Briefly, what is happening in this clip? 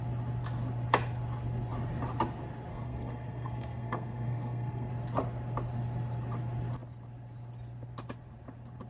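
Irregular light metallic clicks and ticks from a left-hand-threaded bicycle pedal being turned by hand into the crank arm.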